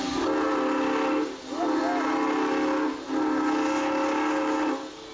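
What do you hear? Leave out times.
The steam whistle of Norfolk & Western No. 475, a 4-8-0 steam locomotive, blows three long blasts, each a chord of several notes, over a steady hiss of steam.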